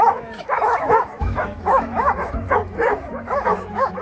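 Dogs barking and yipping excitedly: a rapid run of short, high barks, about three a second, some overlapping.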